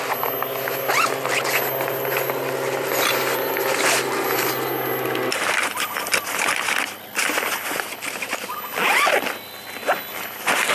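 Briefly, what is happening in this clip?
The folded metal frame of a ShineTrip ST-A340 camping cot clinking and knocking as it is handled and slid into its fabric carry bag, with the bag rustling.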